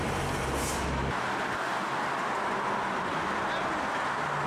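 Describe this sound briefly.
City street traffic.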